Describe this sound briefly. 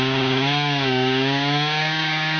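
Husqvarna two-stroke chainsaw running hard and cutting into a log, its pitch dipping and recovering over and over as the chain bogs in the wood.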